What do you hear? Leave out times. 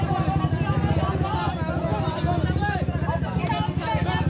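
Many voices shouting and talking over one another in a crowd, with a truck's diesel engine idling in a steady low hum underneath.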